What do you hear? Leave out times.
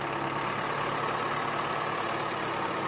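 Scammell Scarab three-wheeled mechanical horse's engine running steadily as it manoeuvres with its flatbed trailer.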